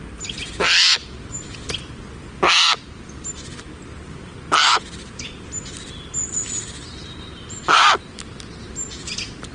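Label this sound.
jay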